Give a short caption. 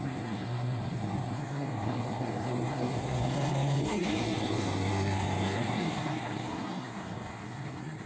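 Mercedes-Benz O 530 G Citaro articulated bus driving past.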